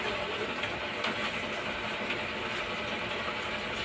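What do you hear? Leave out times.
A ladle stirring thick champorado in a stainless-steel pot, with a few light clinks of the ladle against the pot.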